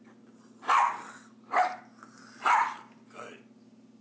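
A dog barking: three loud, short barks a little under a second apart, then a fainter fourth.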